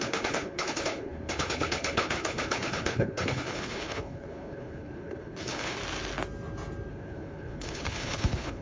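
Stick (shielded metal arc) welding on an iron rod with an E6013 electrode: the arc crackles and sputters in short bursts, struck and broken several times. The first three seconds are a rapid rattling sputter; shorter bursts follow about six seconds in and near the end, with a faint steady whine underneath.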